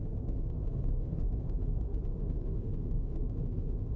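Steady low rumble of a car driving, heard from inside its cabin.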